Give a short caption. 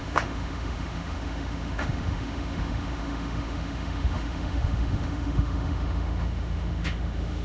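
Ford Transit's 2.2 TDCi four-cylinder diesel engine idling steadily, with a few faint clicks over it.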